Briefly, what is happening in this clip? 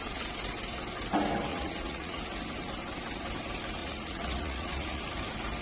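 Forklift engine running steadily under load.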